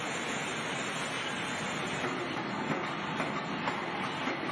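Steady factory-floor machinery noise, with a few light metallic knocks in the second half.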